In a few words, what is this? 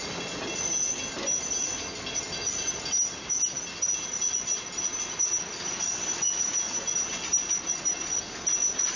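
train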